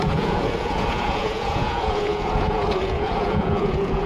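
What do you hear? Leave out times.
Mountain bike riding down a leaf-covered trail: tyres rumbling over the ground, wind on the microphone, and a steady, slightly wavering whine from the bike.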